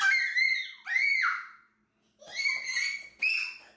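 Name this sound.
child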